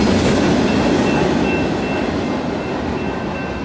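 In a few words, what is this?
freight train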